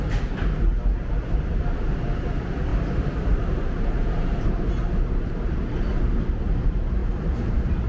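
Steady low rumble of a subway train running through the station.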